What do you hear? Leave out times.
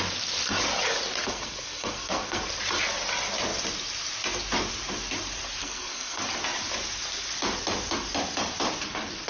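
Food frying in oil in a metal pan, a steady sizzle with scattered clicks.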